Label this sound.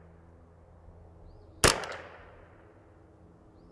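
rifle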